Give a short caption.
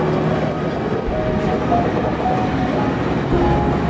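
A steam train running along the track, heard as a steady, dense rumble and clatter.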